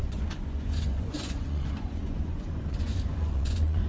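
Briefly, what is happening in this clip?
Steady low rumble of a vehicle driving over a rough, bumpy road, heard from inside.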